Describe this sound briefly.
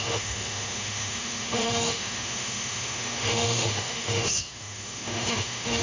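Small high-speed rotary tool running with a steady hum while its bit grinds the edge of a port inside a two-stroke chainsaw cylinder, chamfering the port edge with light pressure.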